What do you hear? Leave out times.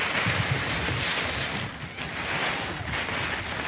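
Crumpled tissue paper rustling and crinkling in fits and starts as kittens tumble and dig through a pit full of it.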